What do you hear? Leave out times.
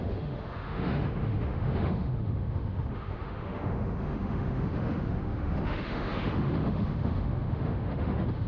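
Rushing airflow buffeting the camera microphone during a paraglider flight.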